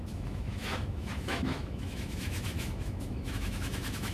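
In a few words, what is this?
tyre rubbing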